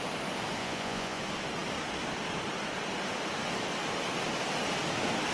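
Surf washing onto a shallow sandy beach: a steady, even hiss of breaking waves.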